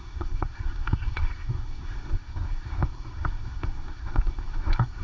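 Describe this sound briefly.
Hoofbeats of a horse walking on a dirt road.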